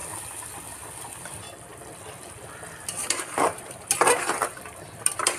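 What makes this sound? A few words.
stirring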